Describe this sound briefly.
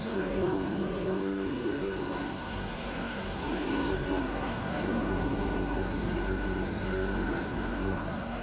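SGS 50V 3 hp direct-drive v-twin air compressor switched on, starting at once and running steadily as it pumps up its empty 50-litre tank.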